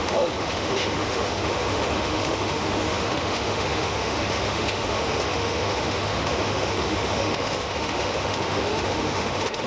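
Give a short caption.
Cessna 172XP's six-cylinder Continental engine and propeller running steadily at low taxi power, heard from inside the cockpit, with a constant low hum.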